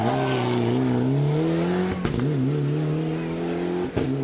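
Rally car engine accelerating hard away out of a hairpin, its pitch climbing. It changes up twice, about two seconds apart, with a short crack at each gear change.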